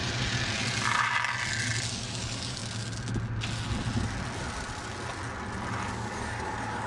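Steel chain dragged across a concrete bridge deck, its links rattling and scraping: a chain-drag sounding test, in which a dull, hollow note marks a delamination under the surface.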